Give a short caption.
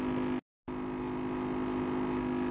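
Small ultrasonic cleaner running with a steady electrical hum, several low tones stacked together.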